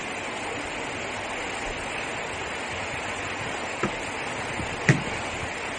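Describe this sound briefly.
Heavy rain falling steadily on and around a car, heard from inside it as an even hiss.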